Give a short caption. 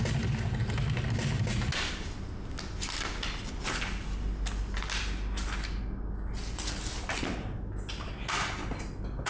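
Typing on a computer keyboard: irregular runs of keystroke clicks with short pauses between them.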